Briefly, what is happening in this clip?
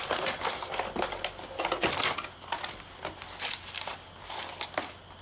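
A person eating bread hurriedly.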